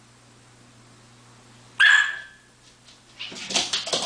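Collie puppy gives one short, high bark about one and a half seconds in, then scrambles across a wooden floor in a burst of clattering, scuffling paw and claw noise.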